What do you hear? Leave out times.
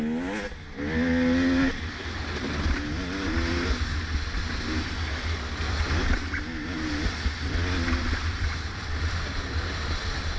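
Two-stroke motocross bike engine revving hard and easing off over and over, its pitch climbing and falling as it is ridden around a dirt track, with wind rushing over the helmet-mounted microphone.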